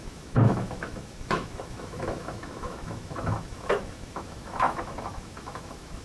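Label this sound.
jerrycan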